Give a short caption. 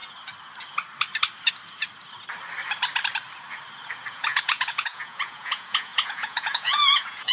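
Common moorhen calling: short sharp notes and quick runs of clicking notes, with a few louder wavering calls scattered through.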